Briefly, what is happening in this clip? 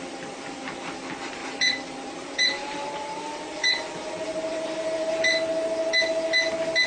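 Home treadmill's motor and belt running with a steady whine that rises in pitch as the speed goes up, while the console gives about seven short beeps as its speed buttons are pressed.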